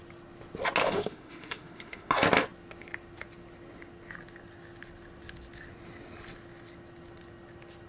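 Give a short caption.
Small plastic figure parts being handled and pressed together: scattered light clicks.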